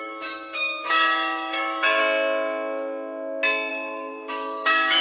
Rue de la Mairie, Douai, France - Douai (Nord) - Carillon du beffroi de l'hôtel de ville
Douai (Nord)
Carillon du beffroi de l'hôtel de ville
16h
France métropolitaine, France